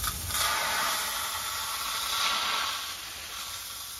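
Water rushing out of a gate valve on a standpipe outlet as the line is flushed of sediment, a steady loud hiss that eases off near the end.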